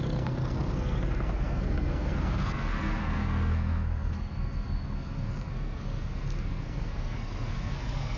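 Street traffic: a steady low engine rumble, with a vehicle passing from about two and a half to four seconds in.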